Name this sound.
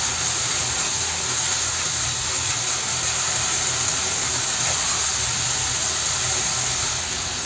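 sizzling pan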